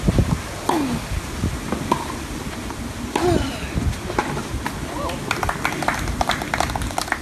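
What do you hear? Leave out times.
Tennis rally.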